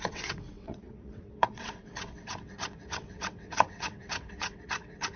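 Chef's knife chopping firm Hokkaido pumpkin into small cubes on a wooden cutting board: a couple of strokes at first, then a steady run of knocks on the board, about three a second, from about one and a half seconds in.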